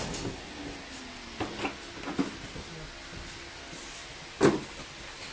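Hollow plastic knocks and clicks from a Numatic WVD900 wet-and-dry vacuum being handled with its tank open and its cloth filter lifted out. A few small clicks come at about one and a half to two and a half seconds, and a single loud knock comes just under five seconds in.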